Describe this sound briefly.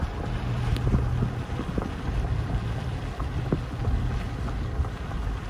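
A car rolling slowly on a wet road: low engine hum and the hiss of tyres on wet pavement, with wind noise on the microphone and scattered small ticks.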